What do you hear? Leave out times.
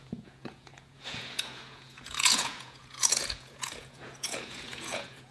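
Close-up crunching and chewing of tortilla chips: irregular crisp bites and chews.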